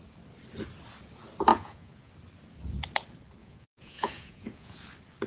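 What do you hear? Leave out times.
Scattered clicks, knocks and light handling noise picked up by an open microphone on a video call.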